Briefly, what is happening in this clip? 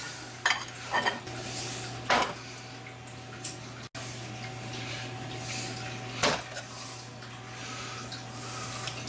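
Kitchen food prep: a metal garlic press knocks and clacks against a ceramic bowl.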